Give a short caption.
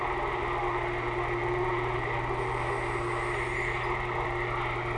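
Texas Ranger TR-696F SSB CB radio receiving on channel 11.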